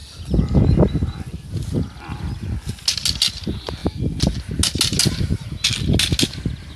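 A handler's long training stick clacking sharply in three quick runs of about three strokes each, over low scuffling as a young dog grips and tugs a bite rag.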